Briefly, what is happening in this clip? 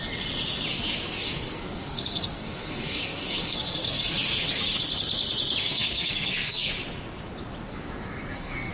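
Small waves washing up on a sandy beach.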